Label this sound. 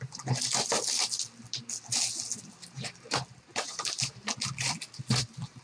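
plastic wrapper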